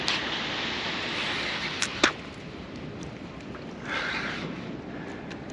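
Steady wind noise on the microphone over open shallow bay water, broken by a few sharp clicks, the loudest about two seconds in.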